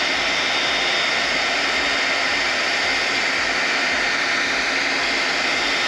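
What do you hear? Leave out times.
Hand-held hair dryer running steadily, a loud even rush of air with a thin high whine from its motor.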